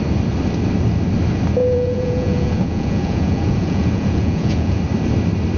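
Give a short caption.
Steady, loud jet engine and airflow noise heard inside the cabin of an Airbus A380-800 as it lifts off and climbs.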